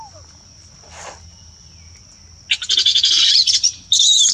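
Loud bursts of high-pitched chirping calls, the first starting about two and a half seconds in and a shorter one near the end, over a faint steady high tone.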